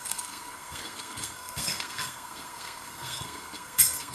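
A man chewing mouthfuls of crunchy battered scampi, soft and irregular, then one sharp clink of a metal fork against the bowl about four seconds in.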